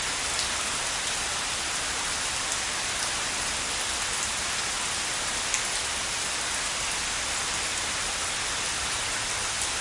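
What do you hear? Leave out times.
Steady rain falling on grass, with a few close drops ticking sharply now and then.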